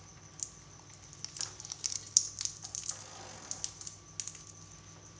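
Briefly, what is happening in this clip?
Ringneck parakeets cracking and nibbling peanuts with their beaks.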